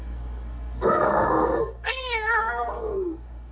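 Dinosaur roar: a harsh, rasping blast about half a second in, then a wavering screech that falls in pitch and fades.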